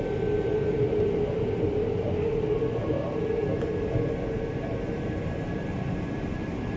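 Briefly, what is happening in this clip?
Cabin noise of an Emirates Boeing 777-300ER climbing after takeoff, heard from a window seat beside its GE90 engine: a steady roar of engine and airflow with a low hum.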